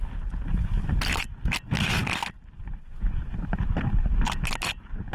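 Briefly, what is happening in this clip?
Bracken fronds swishing and crackling against a gundog's body-mounted camera as the dog pushes through the cover. It comes in several bursts.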